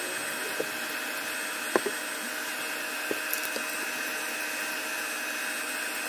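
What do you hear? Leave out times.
Steady mechanical hum throughout.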